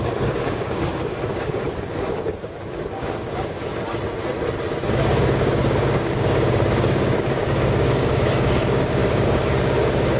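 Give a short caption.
A boat's engine running steadily underway, heard from on board.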